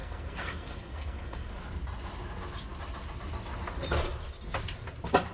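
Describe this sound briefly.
ASEA-Graham elevator car running in the shaft with a steady low rumble and scattered clicks and rattles.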